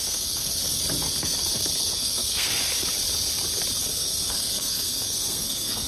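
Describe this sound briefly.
Steady high hiss of outdoor night ambience. Under it are the low rumble and scattered light clicks of a group walking past a handheld phone.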